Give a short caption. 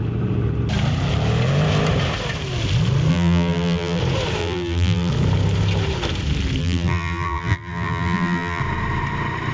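Racing vehicle engine revving hard, its pitch climbing and falling again and again.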